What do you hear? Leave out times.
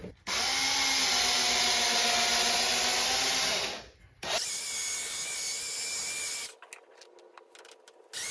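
Cordless drill spinning a soft foam buffing pad against a plastic headlight lens, for a final polishing pass with plastic polish.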